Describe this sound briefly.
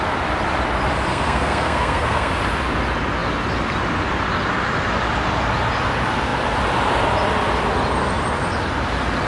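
Transap D-2801 diesel locomotive approaching light engine: a steady low engine drone and rail rumble mixed with road traffic noise.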